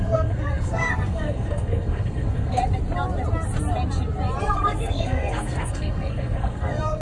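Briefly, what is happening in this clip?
Indistinct voices talking throughout, over the steady low rumble of an electric metro train running along its track, heard from inside the front of the train.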